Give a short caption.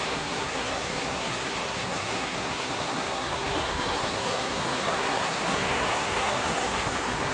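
Steady rushing of water from a waterfall, an even continuous roar of falling water.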